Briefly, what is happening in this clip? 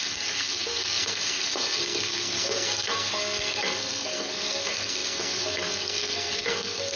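Sliced onions and chopped garlic frying in hot oil in a wok: a steady sizzle, with the spatula tapping and scraping against the pan many times as it stirs.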